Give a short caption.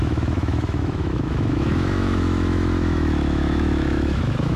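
KTM 350 XC-F single-cylinder four-stroke dirt bike engine, on the bike the camera rides with, revving up and down as it is ridden slowly over rough single-track, its pitch rising and falling with each blip of the throttle.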